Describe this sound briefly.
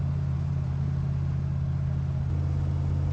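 V8 engine of a Chevrolet S-10 pickup pulling away through the gears of its automatic transmission.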